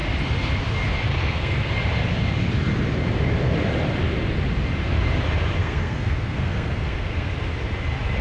MSP Dog Park - MSP Dog Park 2022--7-10 18 1827
The sounds of the dog park next to Minneapolis/Paul International Airport. This is a great spot to watch planes when aircraft are landing on runway 12R. In this recording aircraft can be heard landing and taking off on Runway 12R and 12L and taking off on Runway 17. Some people and dogs can also be heard going by on the path.